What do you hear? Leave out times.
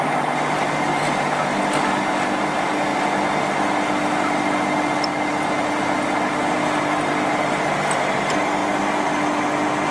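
Tractor engine running steadily nearby, with a constant even drone.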